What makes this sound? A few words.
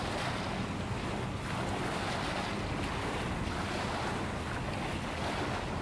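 waves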